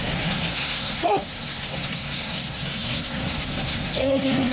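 Egg-coated eggplants frying in hot oil in a non-stick pan, with a steady sizzle.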